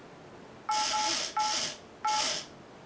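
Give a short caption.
Smartphone dialer keypad sending DTMF key tones: a run of short two-note beeps of uneven length and spacing, each with a hiss alongside.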